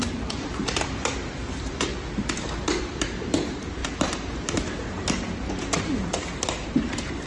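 Irregular sharp clicks and knocks, two or three a second, from a long-handled manure scraper working along the concrete stall curb of a dairy barn, over a low steady barn hum.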